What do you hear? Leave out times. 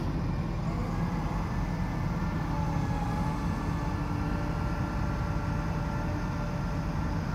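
A utility boom truck's engine and hydraulics running steadily, with whining tones that rise and fall several times as the boom is worked.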